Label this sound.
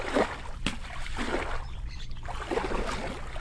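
water splashing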